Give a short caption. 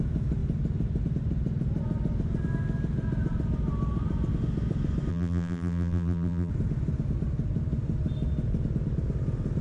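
Vespa PX 150's single-cylinder two-stroke engine running steadily through an aftermarket DRC Victory racing exhaust.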